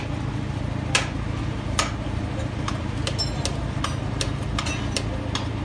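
Sharp metallic taps and clicks as a heavy truck differential carrier and ring gear assembly is worked into place by hand. They come about once a second at first, then quicker in the second half, and a couple ring briefly. A steady low hum runs underneath.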